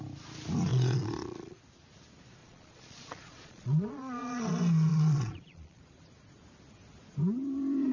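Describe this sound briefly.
Male lion roaring.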